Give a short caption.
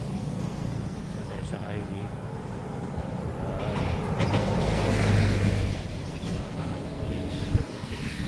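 Road traffic passing on a highway: a steady engine drone.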